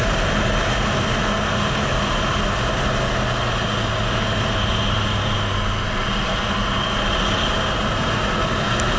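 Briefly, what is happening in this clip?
Heavy wind rush over the microphone of a Yamaha MT-09 ridden at speed on a race track, with its three-cylinder engine running underneath. The sound is steady throughout, with the engine's low note rising slightly at a few points.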